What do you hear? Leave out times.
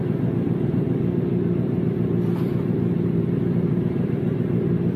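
Motorcycle engine running at a steady, unchanging speed.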